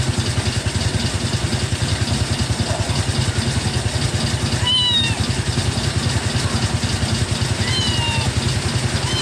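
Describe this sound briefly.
A kitten mewing again and again: short, high calls that fall in pitch.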